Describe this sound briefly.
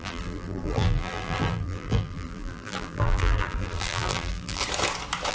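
Wooden spoon working thick banana bread batter in a glass bowl.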